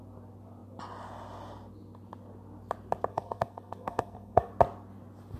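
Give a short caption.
Fingertips tapping on a tablet's touchscreen.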